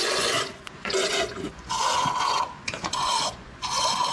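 Aerosol can of non-flammable brake cleaner spraying in several short hissing bursts, cleaning out a brake master cylinder contaminated with a petroleum product.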